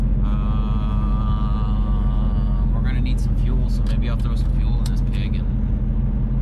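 Mack semi truck's diesel engine running steadily while driving, a constant low drone heard inside the cab.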